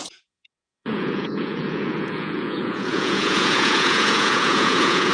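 Film soundtrack played through a Zoom screen share: after a brief hiss, a loud steady rushing noise comes in about a second in, grows louder and brighter around halfway, and cuts off suddenly just before the end, leaving a fainter rush.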